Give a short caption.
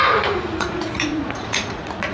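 Jaggery syrup boiling hard in a pan.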